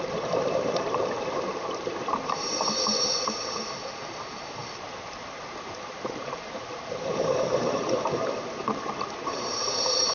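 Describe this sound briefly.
Scuba diver breathing through a regulator underwater: a hissing inhale.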